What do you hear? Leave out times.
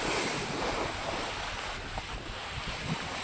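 Wind on the microphone and the rush of the sea alongside a ship under way, heard on its open deck as a steady noise.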